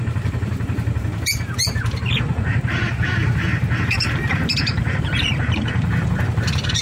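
Aviary flock of budgerigars and lovebirds calling: two sharp squawks about one and a half seconds in, then busy chattering and chirping, with another burst of calls near the end. A steady low hum runs underneath.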